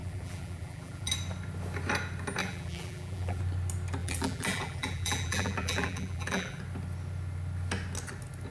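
Two wrenches clinking on a CNC router's collet nut as it is loosened for a bit change: a scatter of light metallic clicks and ticks, busiest about three and a half to six and a half seconds in.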